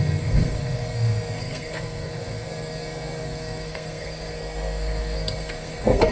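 Hot air gun running with a steady hum and whine, heating a Samsung Galaxy Grand Prime's touchscreen to soften its adhesive. There are a few light knocks of handling in the first second or so, and a short clatter ending in a sharp click near the end.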